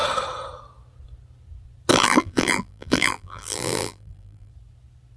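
Person sick with COVID-19 coughing: a breath, then three short, sharp coughs close together about one and a half seconds in, then another breath. The cough goes with her COVID chest symptoms.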